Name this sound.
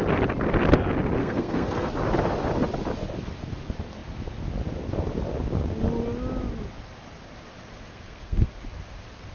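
wind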